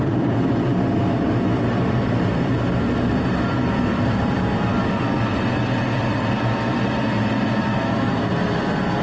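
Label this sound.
jet engine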